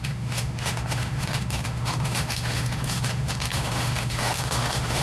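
Crumpled sheet of thin paper softened with lotion being opened up and pulled flat by hand after kneading for momigami: an irregular run of small crinkles and crackles, growing busier toward the end.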